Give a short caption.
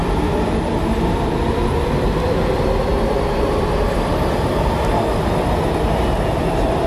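KHI C151 metro train running along the platform with a steady rumble of wheels and motors.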